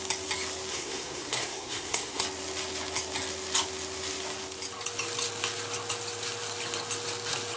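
Metal spatula scraping and clicking against a metal wok as fried rice with Chinese kale is stir-fried, with faint sizzling. The clicks come quickly and irregularly.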